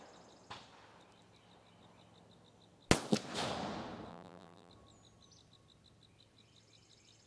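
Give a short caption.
Uberti Walker .44 cap-and-ball revolver firing full-charge 55-grain round-ball loads.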